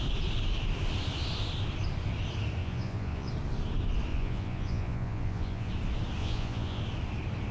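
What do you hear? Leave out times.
Outdoor field-recording ambience: a steady low rumble with small birds chirping again and again over it.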